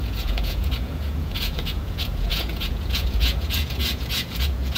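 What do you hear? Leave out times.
Carrot being grated on a handheld grater.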